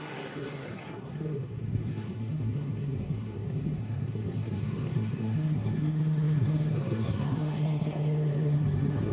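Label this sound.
train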